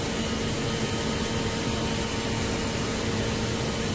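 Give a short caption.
Polypropylene meltblown fabric production line running: a steady machinery drone with a constant hum and a high hiss.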